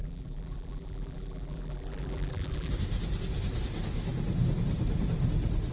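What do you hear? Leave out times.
Automatic car wash heard from inside the car: water and foam spraying against the windshield over a steady low rumble.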